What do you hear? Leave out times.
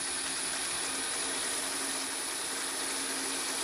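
Chinese mini lathe driven by a 1 HP three-phase motor on a VFD, running steadily while a carbide insert turns a steel bar, with a steady high whine over the machine noise.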